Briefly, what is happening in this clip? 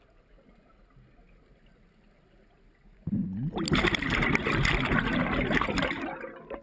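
Scuba diver breathing through a regulator underwater.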